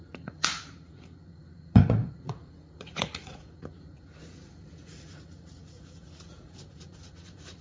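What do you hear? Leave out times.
Scattered clinks and knocks of kitchenware against a ceramic casserole dish, a few of them sharp.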